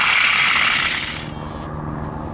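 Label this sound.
toy train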